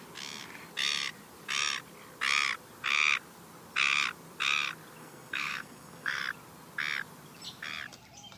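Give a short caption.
Silver gulls calling.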